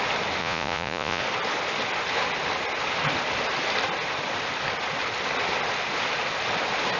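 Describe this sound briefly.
Hot spring churning and sloshing inside a steaming cave.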